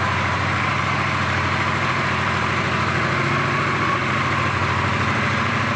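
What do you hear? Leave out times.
Honda Shadow 750 Phantom's V-twin engine idling steadily, loud and close.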